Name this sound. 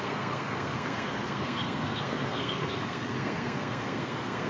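river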